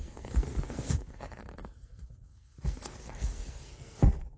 Sound effects > Vehicles
VEHMech-Samsung Galaxy Smartphone, CU Drink Cup Holder, Push In, Pull Out Nicholas Judy TDC
A drink cup holder pushing in and pulling out from car.